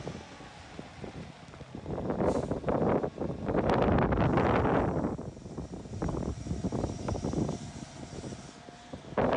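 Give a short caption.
Clark forklift with a hay squeeze attachment running as it drives and turns on a gravel road; the engine sound swells and drops several times.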